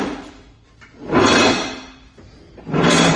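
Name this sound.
mower deck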